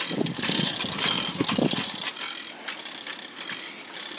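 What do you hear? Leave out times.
Bicycle being ridden on pavement: its chain and gears click and rattle over tyre and road noise.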